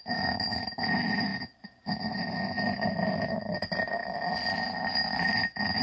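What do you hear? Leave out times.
Glazed ceramic lid twisted and rubbed round on the rim of a ceramic jar.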